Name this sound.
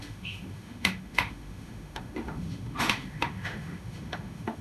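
clicks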